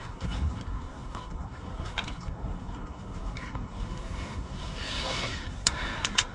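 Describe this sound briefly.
Socket ratchet being worked to back out the oil reservoir plug on a 7.3 Powerstroke's high-pressure oil pump.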